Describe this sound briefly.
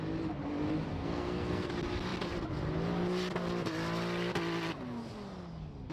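Twin-turbo 3.8-litre V6 of a Hyundai Genesis Coupe drift car, its revs rising and falling again and again as it slides, with the rear tyres squealing and spinning throughout.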